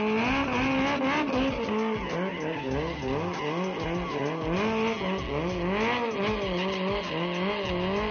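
Sport motorcycle doing a burnout: the engine is held at high revs, its pitch wavering up and down, while the spinning rear tyre squeals on the tarmac.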